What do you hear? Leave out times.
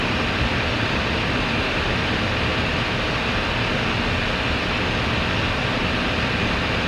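Steady, even background hiss with a faint thin hum, with no distinct events.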